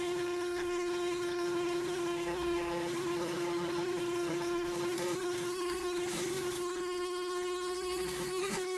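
Electric motor and propeller of a Mini Skywalker RC plane whining steadily in cruise, heard through the onboard FPV camera's microphone; the pitch holds nearly level and creeps up slightly toward the end. A short burst of hiss comes near the end.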